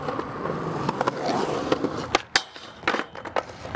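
Skateboard wheels rolling over rough concrete, then sharp clacks of the board striking the ground about two and a half seconds in and again around three seconds, after which the rolling dies down.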